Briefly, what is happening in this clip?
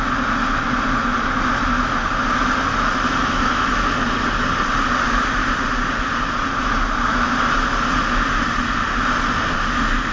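ATV engine running steadily while the quad is ridden along a dirt track, a constant drone that hardly changes in level.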